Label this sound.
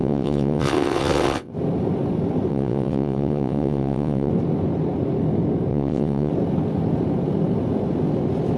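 forge burner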